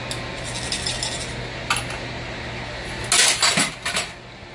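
Metal utensil clinking and tapping against glassware: a few light clicks, then a louder run of clinks about three seconds in.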